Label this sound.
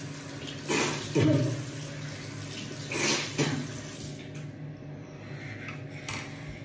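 water tap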